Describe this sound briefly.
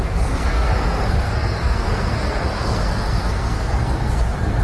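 Steady low rumbling noise with a fainter hiss above it, even throughout, with no distinct events standing out.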